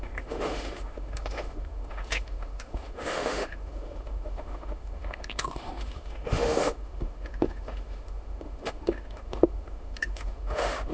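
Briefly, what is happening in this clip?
Close-miked eating: loud slurps of hot-and-sour sweet potato glass noodles in spicy broth, several times, with wet chewing of whole boiled eggs and noodles between.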